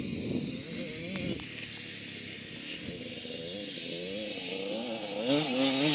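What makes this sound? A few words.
dirt bike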